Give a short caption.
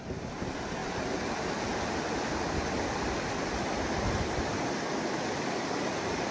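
River water rushing steadily, white water spilling over a shallow step in the riverbed.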